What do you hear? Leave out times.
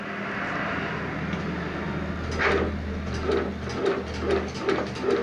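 Automatic incense-stick making machine running: a steady motor hum.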